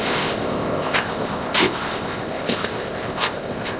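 A few light, sharp knocks and clicks, the loudest a little under two seconds in, over a steady background hiss.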